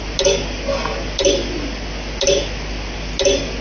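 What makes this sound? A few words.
timer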